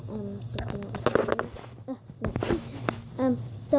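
A child's voice speaking briefly and indistinctly, with a few sharp knocks and a short rustle about two and a half seconds in, over a steady low hum.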